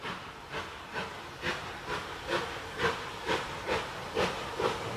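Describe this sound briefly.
Steam locomotive working hard.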